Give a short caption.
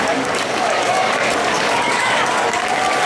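Baseball crowd in the stands: a steady murmur of many overlapping voices, with scattered shouts rising above it.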